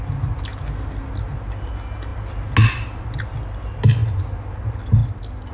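Metal spoon and fork clinking and scraping on a ceramic plate of rice: three sharp clinks about a second apart, the first the loudest, with faint chewing between them.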